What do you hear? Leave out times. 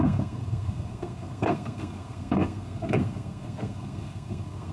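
Hands and a tool working inside the open door shell of a 2009 Chevy Silverado, its trim panel off, while the door handle is being replaced. Irregular clicks and knocks of metal and plastic parts come over a low steady hum.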